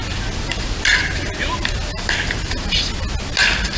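Pickleball paddles striking the hollow plastic ball in a doubles rally: sharp pops, the first three about a second and a quarter apart, then a quick fourth half a second later. The third pop is the loudest.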